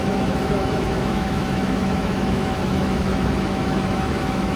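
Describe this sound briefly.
Steady drone of bakery machinery: an even rushing noise with a low hum and a higher steady tone, unchanging throughout.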